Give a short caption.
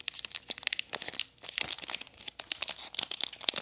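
Foil Pokémon TCG booster pack wrapper crinkling and tearing as it is pulled open by hand, a dense run of crackles throughout.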